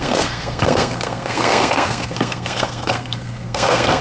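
Packaging crinkling and rustling in irregular bursts as a large vibration plate is pulled out of its box, with a brief lull about three seconds in.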